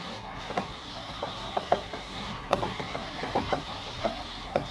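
Screwdriver tightening a cable's terminal screw on a circuit breaker: a run of irregular small clicks and knocks as the cable is clamped in.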